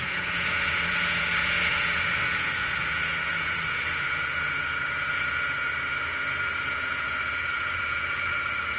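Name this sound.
snowmobile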